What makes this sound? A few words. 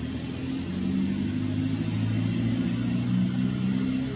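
engine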